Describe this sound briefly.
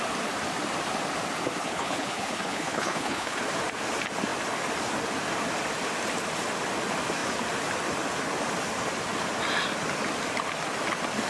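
Rocky mountain river rushing over stones: a steady rush of water.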